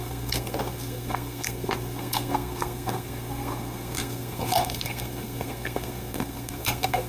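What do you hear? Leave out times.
Close-up mouth sounds of someone chewing raw damselfish eaten bone-in: small wet crunches and clicks as the tough little bones are bitten through.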